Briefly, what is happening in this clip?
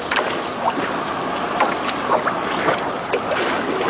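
Choppy lake water lapping and splashing: a steady wash of water with many small, irregular splashes.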